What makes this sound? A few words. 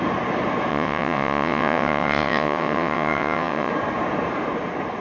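train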